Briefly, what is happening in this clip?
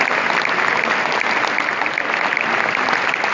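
Theatre audience applauding.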